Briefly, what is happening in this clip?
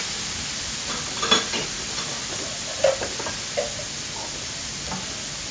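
Thin slices of beef sizzling steadily on a hot teppanyaki griddle.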